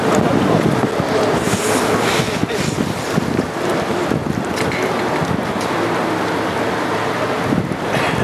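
Wind buffeting the microphone in uneven gusts over a steady background rumble.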